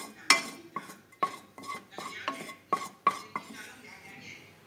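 Spatula clinking and scraping against a frying pan and a ceramic plate while stir-fried abalone is served out: a quick run of about ten sharp knocks with a short ring, stopping about three and a half seconds in, then only faint scraping.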